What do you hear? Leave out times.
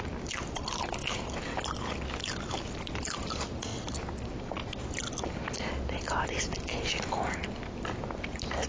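Close-miked chewing of Cajun-seasoned fries dipped in ketchup: a steady run of soft bites, wet mouth clicks and smacks.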